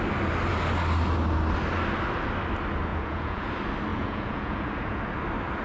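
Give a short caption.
Outdoor ambience with road traffic.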